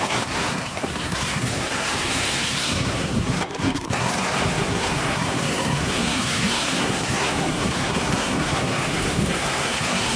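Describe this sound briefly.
Wind buffeting the microphone of a camera carried on a fast descent of a ski piste.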